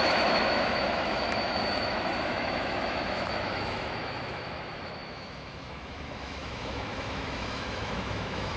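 A passing train's running noise fades away, with a steady high whine that dies out about halfway. Then the low, steady rumble of an approaching Pendolino ED250 high-speed electric train rises in the distance.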